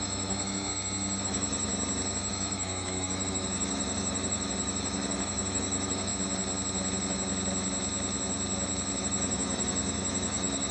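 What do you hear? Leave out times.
Quadcopter's four brushless outrunner motors (Suppo 2212 1200kv) spinning 8x4.5 propellers in flight, heard close up from a camera fixed to the frame. The motors run steadily with a few brief, small shifts in pitch as the throttle changes, and a constant high whine sits over them.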